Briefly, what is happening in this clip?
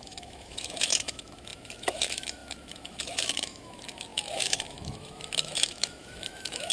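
Mechanical rope ascenders and climbing rope in a frog walker ascent.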